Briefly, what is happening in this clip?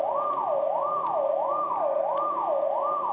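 Recorded emergency-vehicle siren played over a sound system.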